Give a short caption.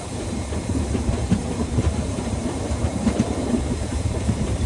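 Narrow-gauge steam train running along the track: a steady low rumble with a few sharp clicks, the wheels passing over rail joints.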